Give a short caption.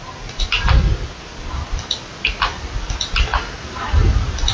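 Several sharp computer mouse and keyboard clicks, scattered singly and in quick pairs, as shapes are selected and deleted.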